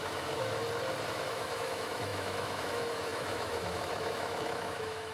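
Electric motor and gearbox of a model RC car chassis running steadily and spinning the wheels, its pitch shifting as the speed-controller signal is lowered and the wheels slow.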